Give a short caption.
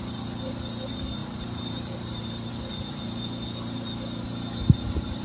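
Steady electrical hum with several thin, high-pitched whines from a machine idling in standby.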